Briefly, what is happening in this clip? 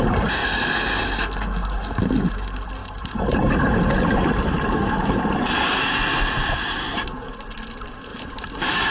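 Scuba diver breathing through a regulator underwater.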